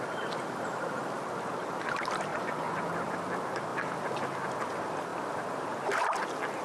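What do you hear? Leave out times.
A drawing tool scratching and scraping over a small paper tile in short strokes over a soft steady hiss.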